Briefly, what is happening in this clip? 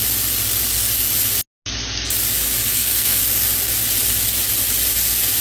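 Marinated chicken skewers sizzling in oil in a grill pan.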